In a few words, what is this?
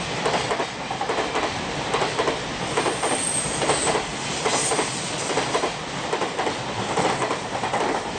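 freight train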